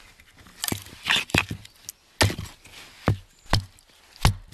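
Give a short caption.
Fiskars hatchet chopping and splitting firewood logs: a long series of sharp, irregularly spaced chops of the blade into wood.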